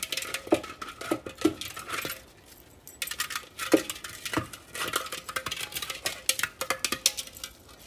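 A Podenco dog mouthing and pushing a hard egg-shaped ball around in crusty snow: a busy run of crisp crunches and clicks with a few duller knocks, pausing briefly about two and a half seconds in.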